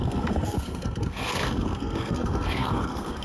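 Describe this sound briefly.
Electric motor and gear drive of a radio-controlled scale crawler truck whining, its pitch rising and falling with the throttle as it crawls over rocks.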